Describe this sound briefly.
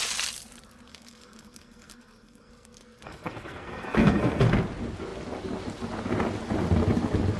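Thunder.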